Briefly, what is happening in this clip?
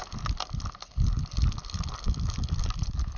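Handling noise close to the microphone: irregular rubbing rumbles and scattered sharp clicks as a hand works around the camera and a spinning rod and reel.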